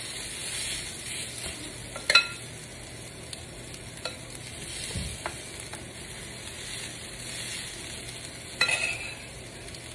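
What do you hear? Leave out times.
Food sizzling steadily on the hot plates of a waffle maker, with several sharp clicks and clinks of a utensil.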